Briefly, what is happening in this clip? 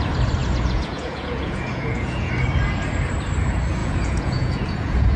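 Birds singing in the park trees.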